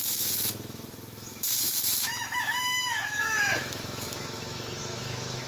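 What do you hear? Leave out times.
Stick welding of rebar joints: several short bursts of crackling, sizzling arc as joints are tack-welded.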